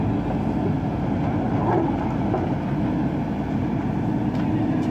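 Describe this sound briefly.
JCB 3DX backhoe loader's diesel engine running steadily under hydraulic load as the backhoe works a pile of large stones.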